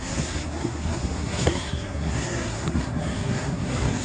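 Low, steady outdoor background rumble with no distinct events.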